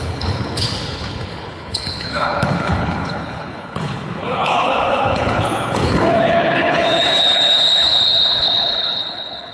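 Futsal play in a reverberant sports hall: trainers squeaking on the court floor and the ball being kicked, with players shouting. As a player goes down, the shouting rises, and a long shrill referee's whistle blast sounds near the end.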